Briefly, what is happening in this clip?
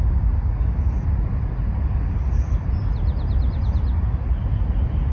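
Wild birds chirping and trilling.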